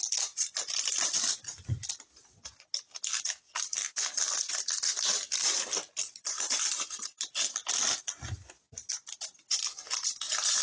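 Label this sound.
card pack wrapper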